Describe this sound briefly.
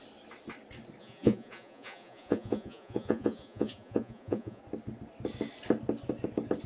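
Stack of glossy Panini Prizm football cards being handled and flipped through one at a time.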